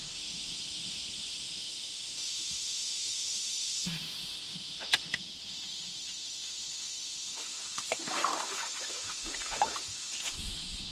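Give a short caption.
Canoe being paddled: paddle strokes splashing and dripping in the water.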